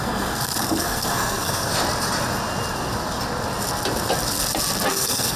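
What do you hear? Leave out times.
Tteokgalbi (Korean short rib patties) sizzling steadily as they cook.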